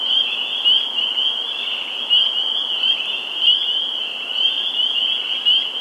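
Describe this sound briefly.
Dense chorus of spring peepers.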